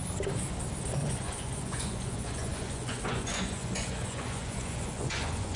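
Marker drawing on a whiteboard: faint scattered taps and short rubbing strokes over a low steady room hum.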